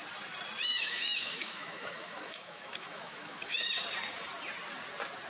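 Short, high, chirping animal calls: a pair about a second in and another pair near four seconds, over a steady high-pitched outdoor hiss.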